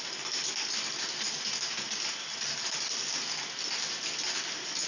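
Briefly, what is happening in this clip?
K'nex ball machine running: plastic balls rolling and clattering along K'nex tracks and lifts, a steady dense rattle broken by frequent sharp clicks.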